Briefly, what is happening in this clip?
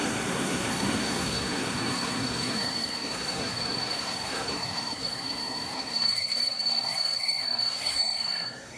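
PKP Intercity passenger coaches running past along a station platform, a steady rumble of wheels on rail.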